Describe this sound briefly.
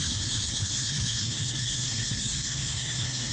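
Steady, high-pitched drone of an insect chorus in the forest trees, like cicadas, unchanging throughout, with a low rumble underneath.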